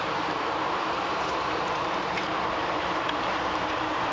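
Steady, loud engine-like running noise, with a few faint clicks.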